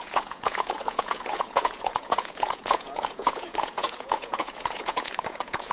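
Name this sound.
horse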